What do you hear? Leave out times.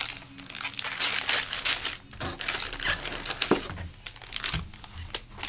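Foil wrappers of Topps baseball card packs crinkling and rustling as a stack of packs is handled and pulled from a jumbo box. The crinkling is irregular.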